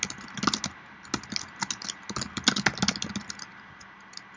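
Typing on a computer keyboard: a quick run of key clicks, pausing for about a second near the end before resuming.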